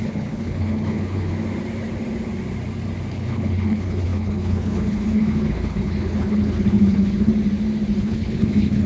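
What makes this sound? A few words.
vehicle engine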